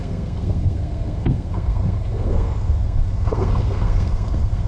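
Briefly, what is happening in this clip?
Wind rumbling on the microphone over water moving against a small boat's hull.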